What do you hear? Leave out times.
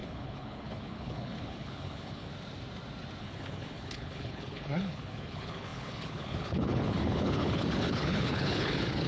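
Steady road and engine noise heard from inside a moving car.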